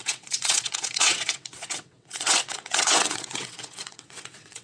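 Foil wrapper of a Fleer Ultra Marvel Midnight Suns card pack being torn open and crinkled in the hands, in two spells of crackling, loudest about a second in and again about three seconds in.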